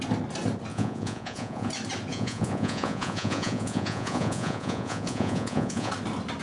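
Continuous loud clattering and rattling, a dense run of rapid knocks and clicks like hard objects being moved or shaken about.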